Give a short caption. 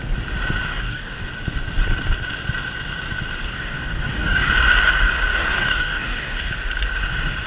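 Wind rumbling on the camera microphone while riding downhill, with the hiss of a board sliding over groomed snow.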